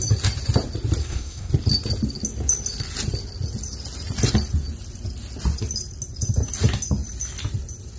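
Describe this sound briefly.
Bengal kittens scampering and pouncing while chasing a tinsel wand toy: many quick light taps and scuffles of paws, with the high crinkle of the tinsel streamers throughout.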